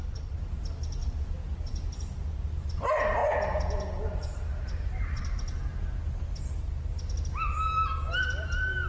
Prague, Czech Republic - Na Cibulce
Soundscape from the park Na Cibulce, water, lake and birds.